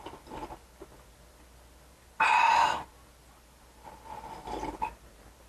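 A man drinking juice from a glass, with soft gulping sounds and one short, loud sigh-like breath about two and a half seconds in.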